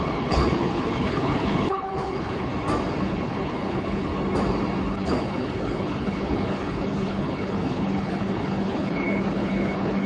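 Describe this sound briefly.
Vande Bharat Express electric trainset rolling along the platform, its wheels clacking over rail joints.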